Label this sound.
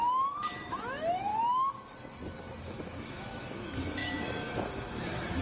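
siren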